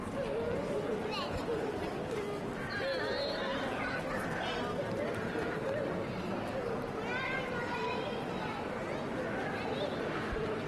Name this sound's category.
Soundscapes > Urban